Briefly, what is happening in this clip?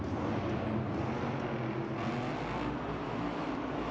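A vehicle engine running loudly and revving, its pitch wavering up and down, with a few brief louder surges.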